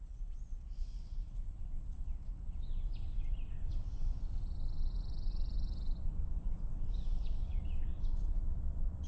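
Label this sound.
drone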